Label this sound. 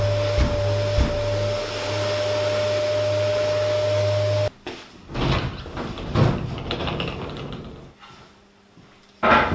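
power tools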